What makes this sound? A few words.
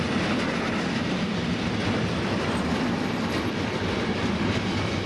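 freight train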